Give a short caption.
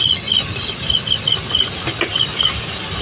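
Gulab jamun dough balls frying in medium-hot oil in a kadai: faint sizzling with a few sharp crackles.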